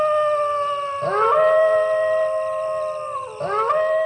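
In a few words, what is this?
howl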